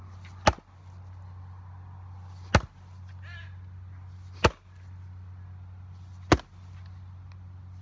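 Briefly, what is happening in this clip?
Axe blows splitting firewood on a chopping stump.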